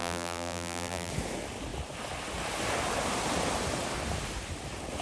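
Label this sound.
ocean waves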